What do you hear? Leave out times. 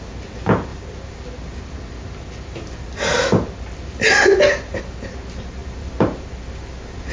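A woman crying in gasping, shuddering sobs, breaths caught in short bursts with some voice in them.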